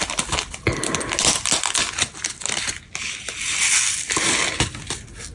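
Small plastic bag of diamond-painting resin drills crinkling as it is handled, with light clicking of drills for about three seconds, then a softer stretch of rustling.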